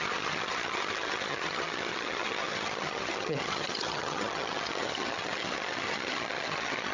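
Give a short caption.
Creek water running steadily over a shallow gravel riffle.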